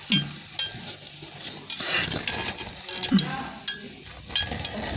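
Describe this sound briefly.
Gold- and silver-coloured metal medals clinking against each other as they swing on their lanyards. There are several sharp clinks, each ringing briefly.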